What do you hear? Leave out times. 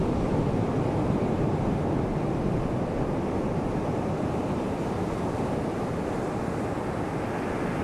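Underwater water noise picked up by a GoPro submerged in its waterproof housing: a steady, muffled rushing hiss and rumble.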